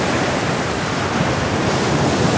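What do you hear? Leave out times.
Ocean surf.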